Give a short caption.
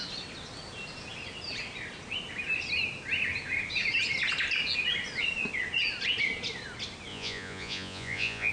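Forest birds singing and calling.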